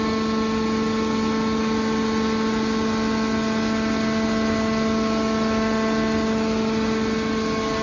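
Hydraulic pump and motor of a scrap metal baler running under load with a steady, even-pitched whine as a hydraulic cylinder folds the press lid shut.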